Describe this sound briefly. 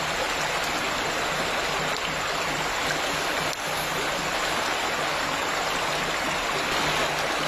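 Shallow river rushing steadily over rocks, with a few faint clicks over it.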